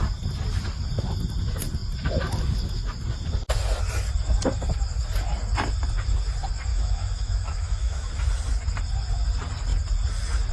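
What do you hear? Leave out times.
Steady chorus of night insects, a continuous high buzz on two pitches, with scattered small clicks and crackles through it.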